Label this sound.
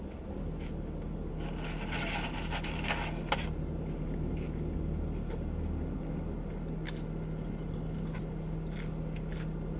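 car engine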